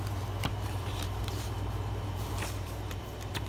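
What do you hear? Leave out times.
Pages of a thin paper booklet being handled and turned.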